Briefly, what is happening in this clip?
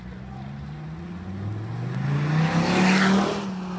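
A car's engine running hard around an autocross course, its pitch rising and falling again and again as it accelerates and lifts through the cone sections.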